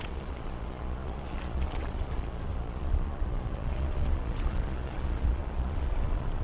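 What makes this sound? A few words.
wind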